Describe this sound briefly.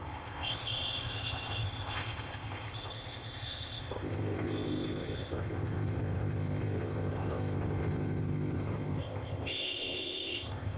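Motorcycle running steadily through town traffic.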